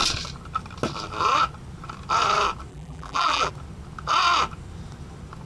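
Plastic gears in an RC car's rear gearbox and open differential whirring as the axle shafts are twisted by hand, five short whirs about a second apart, each falling in pitch as the spin slows.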